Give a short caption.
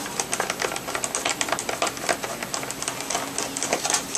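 Irregular small clicks and taps of hands working the plastic housing, small parts and screws of a Swivel Sweeper during disassembly.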